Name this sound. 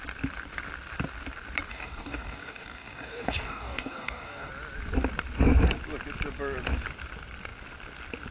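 knocks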